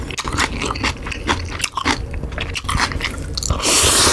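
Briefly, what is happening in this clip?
Close-miked eating sounds: a person chewing spicy ramen noodles and kielbasa sausage, with many small wet mouth clicks throughout.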